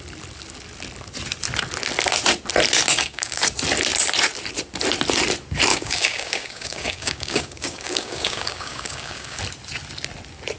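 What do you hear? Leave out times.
Hands squeezing, stretching and folding a large mass of glossy pink slime.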